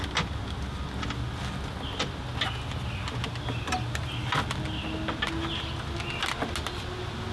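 Scattered plastic clicks and knocks as a BMW E39 auxiliary electric fan is handled and fitted into the front of the car, the sharpest one about four seconds in, over a steady low background rumble.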